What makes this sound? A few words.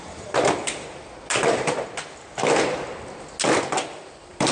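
percussion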